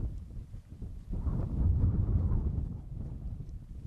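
Wind buffeting the microphone: an uneven, gusting low rumble that swells about one and a half seconds in and eases off towards the end.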